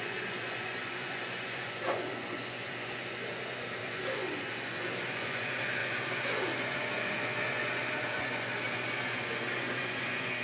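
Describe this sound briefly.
Bandsaw running and cutting an arc in a wooden board: a steady machine hum and cutting noise.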